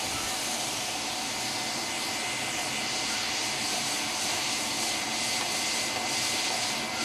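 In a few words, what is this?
steel quenching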